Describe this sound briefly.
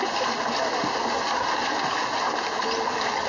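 Wooden ox cart rattling along a dirt track: a steady noisy rumble with scattered small knocks, and faint voices in the background.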